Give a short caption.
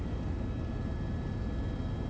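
Helicopter in flight heard on board: a steady, loud low rumble of the rotors and engine, with a few thin, unchanging high tones running over it.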